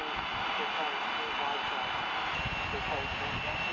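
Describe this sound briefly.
Weak AM voice on the 160-metre band coming through the speaker of a National Panasonic transistor radio converted to 160 metres, half buried in steady hiss and static, with a thin whistling tone that glides in pitch now and then.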